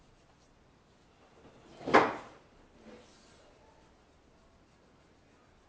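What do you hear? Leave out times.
Pencil scratching faintly on paper as a drawing is hatched and shaded.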